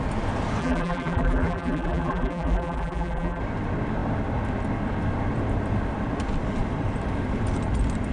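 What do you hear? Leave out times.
A car driving at town speed, heard from inside: steady engine and tyre road noise.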